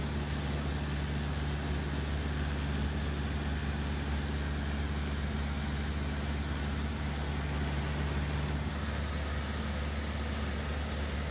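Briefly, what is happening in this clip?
Cessna 152's four-cylinder Lycoming engine and propeller droning steadily in flight, heard from inside the cabin with a constant rush of air noise.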